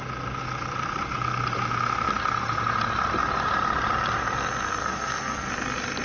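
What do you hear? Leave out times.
Model Class 08 diesel shunter running on the layout track.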